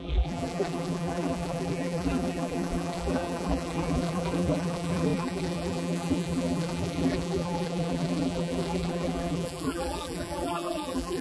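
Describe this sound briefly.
Jet airliner engines running on an airport apron.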